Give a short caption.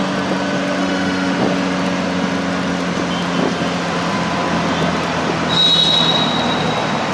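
Auto-rickshaw engine running as it drives through city traffic, heard from inside its open-sided cabin, with traffic noise around it. Other vehicles' horns toot several times.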